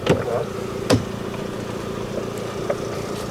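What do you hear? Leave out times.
Lada Vesta's four-cylinder engine idling steadily, with three short sharp clicks as the driver's door handle and latch are worked and the door swings open.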